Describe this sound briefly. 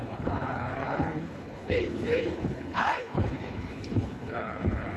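Stepping: feet stomping and hands clapping on a hard arena floor, mixed with shouting voices and crowd noise.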